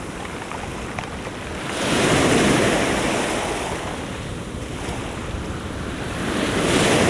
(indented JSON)
{
  "title": "Pihla, Panga, Saaremaa, Estonia - waves on the rocks",
  "date": "2022-07-29 11:34:00",
  "description": "Small waves glide over a rocky beach.",
  "latitude": "58.55",
  "longitude": "22.29",
  "altitude": "10",
  "timezone": "Europe/Tallinn"
}